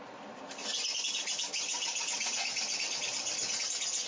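Hand hacksaw sawing in rapid back-and-forth strokes. The scraping starts about a second in and keeps on steadily.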